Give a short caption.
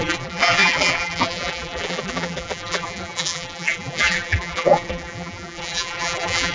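Eggs being cracked and opened over a stainless steel bowl: a run of sharp clicks and clinks of eggshell and hands against the metal.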